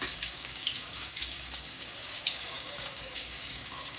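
Flour-coated chicken pieces frying in hot oil: a steady sizzle with faint scattered crackles.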